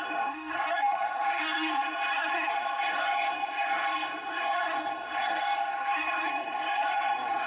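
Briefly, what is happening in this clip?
Temple bells ringing continuously in quick, even strokes, their tones ringing on and blending into a steady peal.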